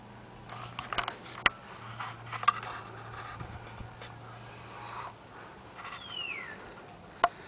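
Handling noise from a handheld camera moving around a small car cab: scattered clicks and light knocks against the interior trim, over a faint low hum, with a short falling squeak about six seconds in.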